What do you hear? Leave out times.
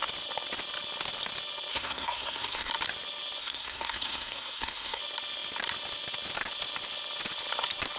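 Scattered light knocks and clatters of dry pine boards being handled and set down in a stack.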